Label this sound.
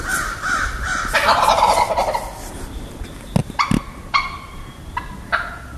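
turkey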